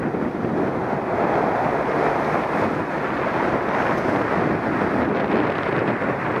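Steady rumbling wind rush on an action camera's microphone from riding a bicycle, with no distinct events.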